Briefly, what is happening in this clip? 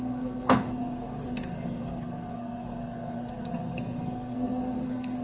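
Computer mouse and keyboard clicking, in scattered short pairs of clicks.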